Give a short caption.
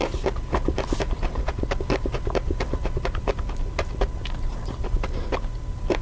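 Close-miked chewing of something crunchy.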